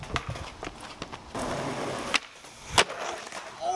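Skateboard on concrete: a few knocks as it is set rolling, its wheels rolling briefly about one and a half seconds in, then a sudden click. About half a second later comes one loud crack, the loudest sound, as board and skater hit the pavement in a failed stair attempt.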